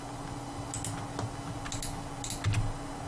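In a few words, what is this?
computer keyboard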